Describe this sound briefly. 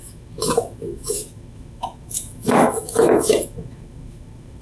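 Pieces of wooden toy train track knocking and clacking as they are handled and fitted together, in irregular clusters of taps with short pauses between.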